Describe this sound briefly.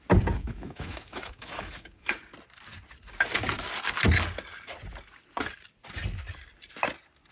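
Split firewood clattering and knocking as logs are pulled off a stacked woodpile and gathered into an armload. The knocks are irregular, with a few sharp ones, and there is a stretch of rubbing and scraping wood.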